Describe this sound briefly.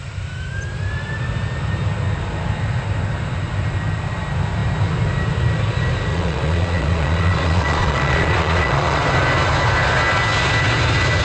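Jet airliner engines spooling up.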